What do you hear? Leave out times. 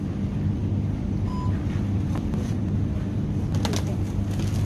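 Steady low hum of supermarket freezer cabinets and ventilation.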